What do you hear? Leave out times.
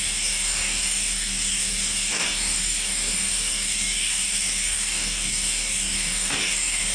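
Paint spray gun on a long extension wand spraying paint onto a steel ship hull: a steady, loud hiss.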